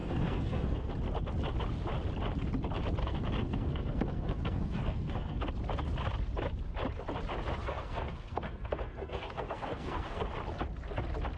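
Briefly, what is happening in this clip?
Wind buffeting the microphone of a camera mounted on a stand-up paddleboard, a loud steady rumble, mixed with water splashing from the paddle strokes and against the board.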